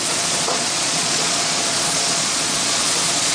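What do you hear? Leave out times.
Paneer Manchurian stir-fry being stirred with a metal spatula in a hot pan, the tool clicking and scraping against the metal.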